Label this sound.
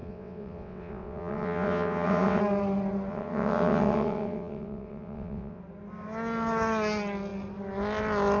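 race car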